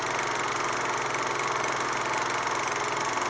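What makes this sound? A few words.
machine noise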